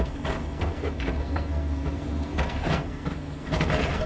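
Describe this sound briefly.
Bobcat E45 mini excavator's diesel engine running steadily under hydraulic load, with the steel bucket scraping and knocking against rock in the trench again and again.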